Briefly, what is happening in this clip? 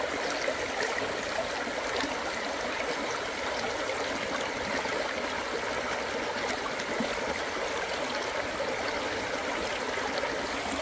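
Steady rushing of a flowing stream, with a few faint clicks over it.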